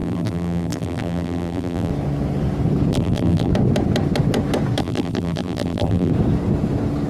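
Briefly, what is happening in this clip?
Boat engine idling with a steady low hum.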